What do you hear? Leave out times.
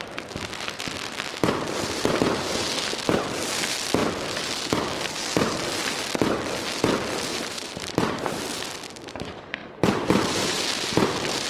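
Fireworks going off.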